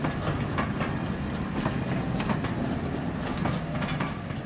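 00 gauge model train running along the track: a steady low rumble with irregular sharp clicks as the wheels pass over the rail joints.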